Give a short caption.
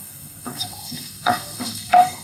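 Cumin seeds sizzling faintly in hot ghee in a nonstick kadhai, while a wooden spatula stirs them and knocks and scrapes against the pan several times.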